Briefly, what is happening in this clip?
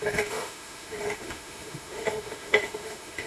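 Irregular clinks and knocks of steel hand tools and metal parts being handled on a workbench while a rusty pump is taken apart, with a socket wrench working on the impeller nut.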